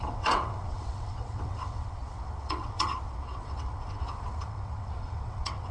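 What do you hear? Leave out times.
Sharp metal clicks and clinks of a wrench working a fuel injection line fitting on a small air-cooled diesel engine.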